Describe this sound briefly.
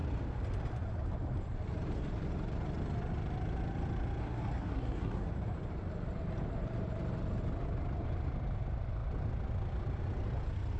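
Go-kart engine at speed.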